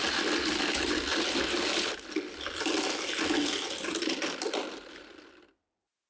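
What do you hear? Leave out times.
Lego Technic treadmill running, its motor, gears and plastic tread links giving a fast, continuous mechanical clatter.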